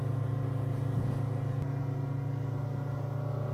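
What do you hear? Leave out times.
Boat's outboard engine running steadily at cruising speed, heard from inside the pilothouse cabin, with water rushing past the hull.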